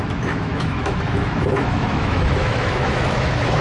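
Low steady rumble of a motor vehicle running nearby, growing somewhat louder toward the end. A few light clicks and taps come from the LED light strip and its tape being handled against the scooter's plastic underside.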